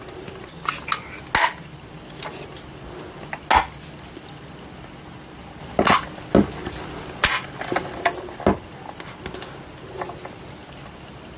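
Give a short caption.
Irregular sharp clicks and knocks of hard objects, about a dozen spread unevenly.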